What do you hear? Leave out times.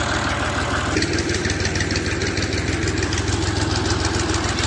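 Diesel tractor engine running steadily with a rapid, even chugging while hauling a trailer loaded with sugarcane.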